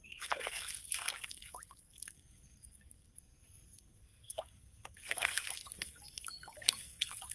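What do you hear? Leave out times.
River water splashing and dripping as a fishing net is lifted and worked in the water.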